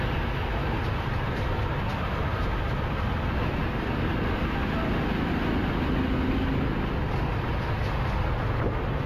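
Steady noise of a vehicle driving through town traffic: a continuous low rumble of engine, tyre and road noise with no distinct events.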